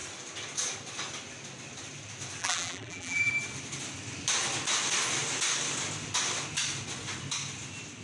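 Scattered clicks and knocks of hand work on an aluminium-framed glass sliding door, over street noise that swells into a louder rush about four to six seconds in. A brief high chirp about three seconds in.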